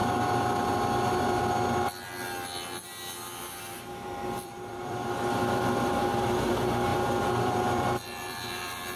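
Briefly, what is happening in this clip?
Contractor's table saw with a half-inch dado blade running and cutting box-joint notches in wood, a steady machine hum with an even whine. It drops abruptly quieter a few times.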